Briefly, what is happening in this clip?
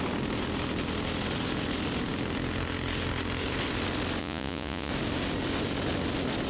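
Single-cylinder four-stroke racing kart engine running hard at high revs.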